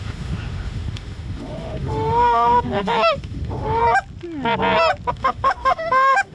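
Canada goose honks and clucks, loud and in quick succession, starting about one and a half seconds in, over a low hiss of wind.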